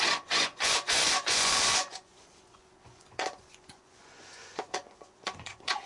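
Small 12-volt cordless power tool spun in short trigger bursts, about three a second, then run in two longer bursts, driving bolts home on an engine block; a few light clicks follow.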